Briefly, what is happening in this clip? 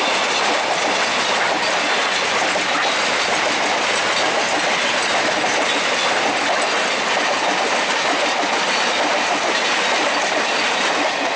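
Container flat wagons of a freight train rolling steadily past, their wheels clattering over the rail joints.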